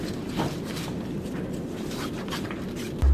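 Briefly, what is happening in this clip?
Handling noise from fresh conifer greenery being worked into a wreath by hand.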